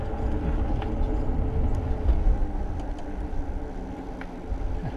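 Wind rumbling on the microphone and tyre noise from an Eahora Juliet e-bike rolling along a paved trail, with a faint steady whine underneath; the rumble eases near the end as the bike slows.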